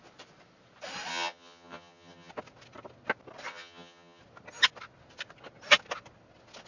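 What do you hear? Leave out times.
Cordless drill driving screws into wooden shelf boards in many short bursts, mixed with sharp knocks and clicks of boards being handled.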